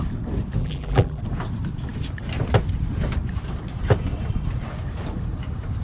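Steady low rumble of wind on the microphone on an open pontoon boat, with a sharp knock about every second and a half, four times.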